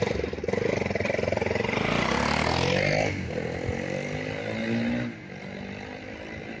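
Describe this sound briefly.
Motorcycle passing close by.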